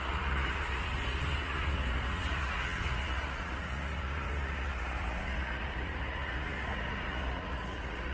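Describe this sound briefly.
Steady outdoor street ambience, mostly a low, even rumble of traffic with a hiss above it.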